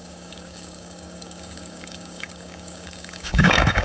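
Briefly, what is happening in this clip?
Outdoor shower water running steadily: a low rushing rumble with a steady hum.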